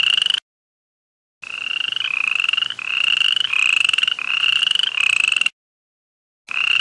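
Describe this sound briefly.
Frog or toad calling.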